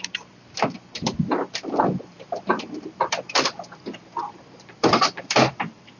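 Cartridge carriage of an Epson WorkForce 840 inkjet printer slid by hand along its rail, with the power unplugged so it moves freely, giving irregular plastic clicks and knocks. The loudest knocks come a little past the middle and again near the end.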